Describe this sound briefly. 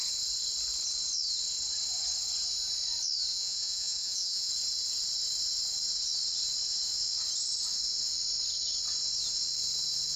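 A steady, high-pitched drone of insects.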